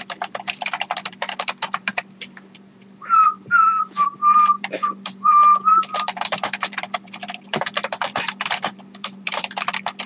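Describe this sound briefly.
Typing on a computer keyboard in quick runs of keystrokes.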